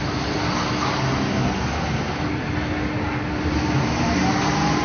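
Swinging pirate ship ride in motion: a steady low mechanical rumble with a constant hum, growing a little louder about four seconds in as the ship swings close by.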